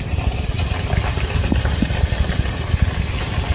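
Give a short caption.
Flour-coated squid pieces frying in a saucepan of hot vegetable oil: a steady sizzle with scattered crackles and pops.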